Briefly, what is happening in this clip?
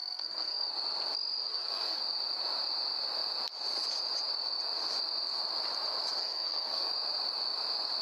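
Night insects, crickets, trilling as one steady high-pitched tone.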